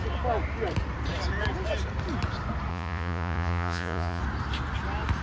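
A basketball bouncing on an outdoor hard court: three dribbles in the first half, under a second apart, and one more near the end, over distant voices.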